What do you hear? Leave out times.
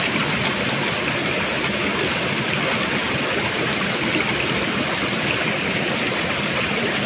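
Shallow rocky stream running steadily over stones, an even, unbroken rush of water.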